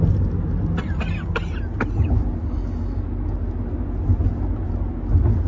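Steady low road and engine rumble inside a moving car's cabin, with a few short coughs about a half to one and a half seconds in.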